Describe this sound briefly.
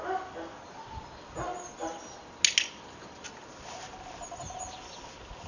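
Puppy whining and yipping a few times in short bursts.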